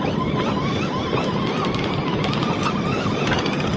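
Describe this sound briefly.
Steady wind and sea noise, water moving against the hull of a small open boat drifting at sea.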